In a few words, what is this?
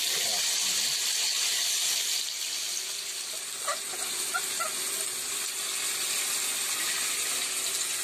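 frying food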